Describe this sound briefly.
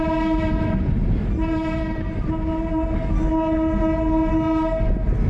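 A passenger train running, with steady rumble and wheel noise.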